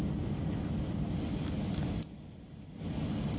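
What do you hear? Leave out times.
Airliner cabin noise on approach: a loud, steady rumble of engines and rushing air heard from inside the cabin.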